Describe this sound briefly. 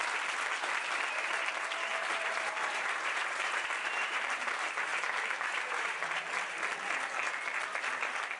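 Theatre audience applauding steadily.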